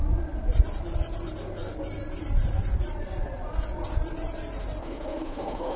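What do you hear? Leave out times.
Marker tip stroking back and forth across paper while colouring in: runs of quick, scratchy strokes with short pauses between them.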